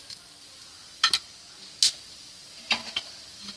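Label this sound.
frying oil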